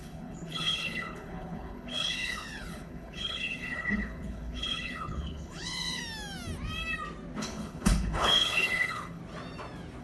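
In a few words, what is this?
cat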